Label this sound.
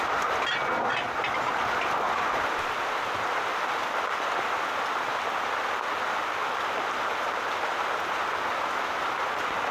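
rain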